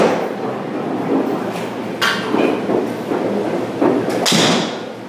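A golf iron strikes a ball off a hitting mat just after the start, a sharp crack. A smaller click comes about two seconds in, and a second sharp crack, as loud as the first, about four seconds in.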